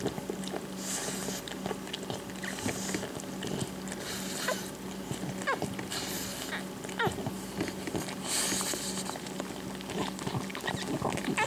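Newborn pug puppies giving short, thin, falling squeaks while nursing, with wet licking and rustling as the mother pug licks them. A steady low hum runs underneath.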